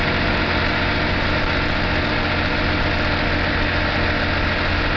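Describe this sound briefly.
City bus diesel engine running steadily, heard loud inside the passenger cabin through the open engine hatch.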